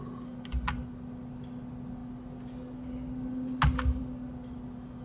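Computer keyboard keys clicking in four short bursts of two or three presses each, over a steady low hum.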